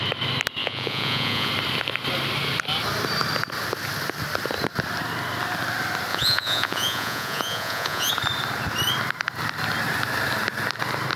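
Rain and traffic on a wet town street, a steady wash of noise with a low hum under it. Many sharp taps, like raindrops hitting close to the microphone, run through it, and a short run of high chirps comes about halfway through.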